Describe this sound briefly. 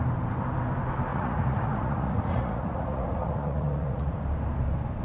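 Steady outdoor background noise: a low rumble and hiss with no distinct events.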